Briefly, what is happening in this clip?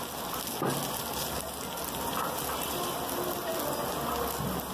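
Egg and potato mixture for a tortilla de patata sizzling in hot oil in a frying pan as it is poured in and spread.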